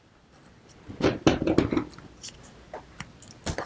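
Heavy canvas fabric and piping cord being worked by hand, a soft rustling followed by a few light clicks.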